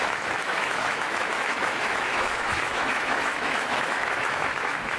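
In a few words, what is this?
applause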